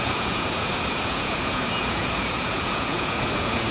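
Steady outdoor ambience: an even hiss with a faint, steady high tone underneath.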